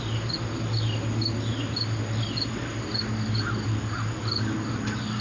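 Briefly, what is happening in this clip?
Insect chorus of crickets calling.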